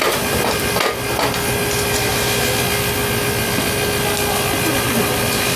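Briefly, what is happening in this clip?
Steady hum of the hydraulic power feeding a rail weld trimmer as it shears the excess weld metal, still red-hot, off a freshly thermite-welded rail joint.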